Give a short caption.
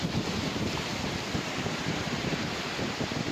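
Rushing river water around a rafting boat, a steady loud wash of noise, with wind buffeting the microphone.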